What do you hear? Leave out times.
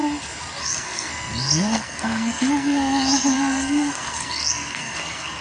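A person humming a tune in long held notes, some of them sliding up into the note.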